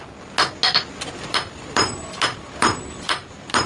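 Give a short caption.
Hand hammer striking red-hot steel bar on a steel anvil block.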